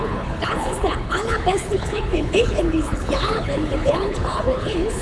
cologne, altstadt, heumarkt, weltkindertag 08
soundmap nrw: social ambiences, art places and topographic field recordings